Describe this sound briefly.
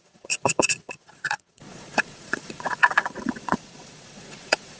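Pen writing on paper: short bursts of scratching strokes as words are written, with brief pauses between words.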